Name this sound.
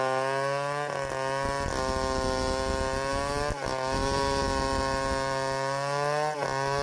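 chainsaw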